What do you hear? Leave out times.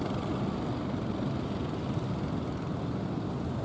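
Engine of an outrigger fishing boat running steadily as it crosses the surf, mixed with the wash of breaking waves and wind.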